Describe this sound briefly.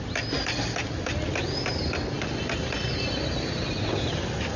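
Street background with a steady low traffic rumble.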